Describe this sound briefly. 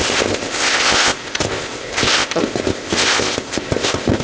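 A 260-shot firework cake firing in rapid succession, a fast string of bangs and pops from shots bursting overhead.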